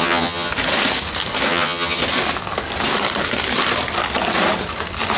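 Footsteps crunching on loose ground at a steady walking pace, roughly one step every two-thirds of a second.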